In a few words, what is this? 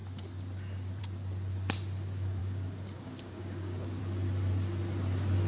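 vehicle engine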